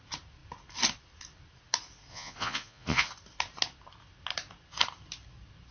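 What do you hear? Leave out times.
Hands handling paper label sheets and clear plastic stamp packaging on a tabletop: scattered light crinkles, rustles and small clicks, a few of them sharper.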